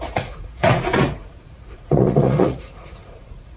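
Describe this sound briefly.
Plastic knocks, clicks and scrapes as a black plastic hide box is lifted out of a clear plastic snake tub.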